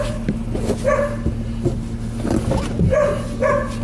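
A dog barking: two barks at the start and two more about three seconds in.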